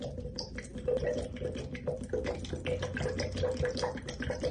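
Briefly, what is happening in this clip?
Pine-Sol cleaner poured in a thin, steady stream from a jug into a plastic dish basin, splashing as it pools on the bottom.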